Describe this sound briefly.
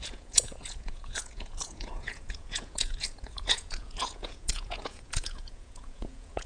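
Wax bottle candy being bitten and chewed close to a clip-on microphone: a steady stream of sharp clicks and crunches as the wax shell breaks between the teeth.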